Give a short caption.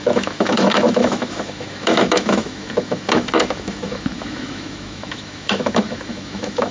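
Plastic control-panel buttons on an HP Photosmart C4480 inkjet printer clicking under a fingertip, pressed in an irregular series of single presses to key in the hidden special key combination that opens the support menu.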